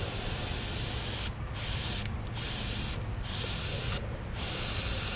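Airbrush spraying paint in about five short hissing bursts, each about a second or less, with brief pauses between them as the trigger is let off.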